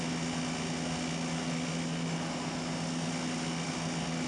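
Steady room hum: two low tones held unchanging over an even hiss, the drone of a fan or ventilation running.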